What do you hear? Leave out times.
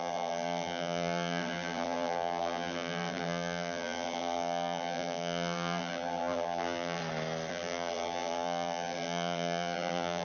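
Radio-controlled 3D aerobatic plane's two-stroke gas engine running hard, its pitch wavering up and down continuously with the throttle as the plane hovers and manoeuvres close by.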